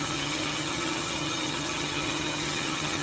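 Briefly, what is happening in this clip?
Automatic submerged-arc light-pole welding machine running: a steady machine hum, with one strong constant tone over an even hiss, and no knocks or changes.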